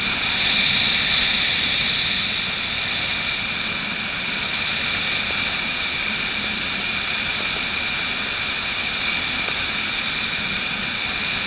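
Steady wind rushing over a handheld camera's microphone during a tandem parachute descent under an open canopy, with a few faint steady high whines in it.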